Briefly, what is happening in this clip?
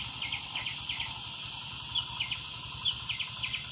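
Insects singing in a chorus: a steady high hum.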